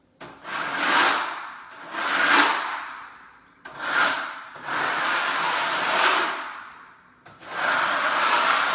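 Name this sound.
drywall knife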